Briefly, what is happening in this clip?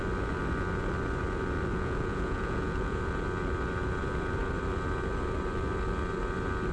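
Yamaha R-series sport bike's engine held at high revs at full throttle near top speed, moving from 5th into 6th gear, its pitch steady while the speed creeps up, under loud wind rush.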